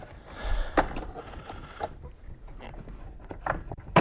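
A few light clicks and knocks of hardware being handled while a downrigger is fitted onto its pivot mount bracket, the sharpest knock just before the end.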